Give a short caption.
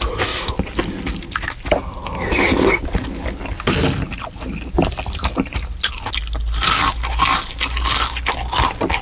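Close-miked crunching and chewing of battered, deep-fried mudfish (loach), with crisp bites scattered throughout.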